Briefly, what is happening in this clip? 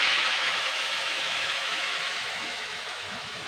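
A little water poured into a hot metal wok of frying pumpkin hisses loudly.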